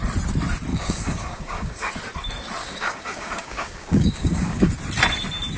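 Dogs panting and shuffling around a feeding, with scattered short knocks and a louder dull thud about three and a half seconds in.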